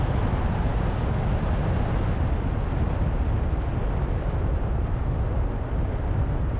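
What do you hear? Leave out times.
Car driving on city streets: a steady low rumble of engine and road noise.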